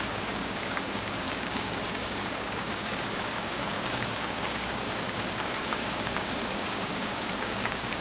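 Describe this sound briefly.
Steady rain falling on wet pavement: an even hiss with faint scattered ticks of drops.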